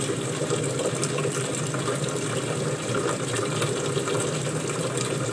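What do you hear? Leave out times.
A steady rushing noise in a kitchen.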